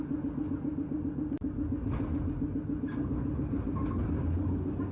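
St. Charles Line streetcar heard from aboard: a steady, fast-pulsing hum over a low rumble that swells in the second half, with one sharp click a little under one and a half seconds in.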